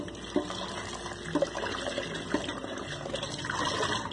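Kitchen tap running into a plastic bowl while hands rinse and rub dried salted fish in the water, with small knocks against the bowl and steel sink. A sharper knock comes right at the end.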